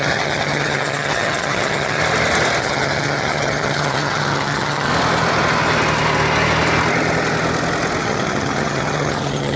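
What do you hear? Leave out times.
Ford 860 tractor's four-cylinder engine running steadily under load while it pulls a Massey Ferguson dyna-balance sickle bar mower cutting standing oats.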